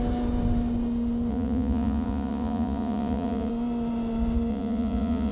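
iFlight Chimera 7 long-range FPV quadcopter's motors and propellers whining at a steady pitch in cruise, over a low wind rumble.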